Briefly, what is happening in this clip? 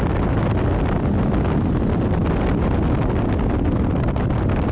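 Wind rushing over the microphone of a camera on a moving motorcycle trike, over the trike's running engine and road noise.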